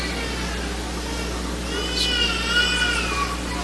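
A young child's high-pitched, wavering voice: a short sound at the start, then one drawn-out cry about two seconds in lasting over a second. A steady low hum runs underneath.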